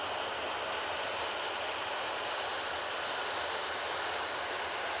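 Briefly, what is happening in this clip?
Boeing 737-800's CFM56-7B turbofan engines running steadily at low taxi power as the jet rolls slowly past on a wet surface.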